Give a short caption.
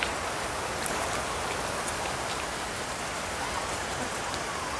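Waterfall: the steady rush of falling water.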